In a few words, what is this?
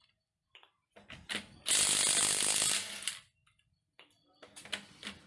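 impact wrench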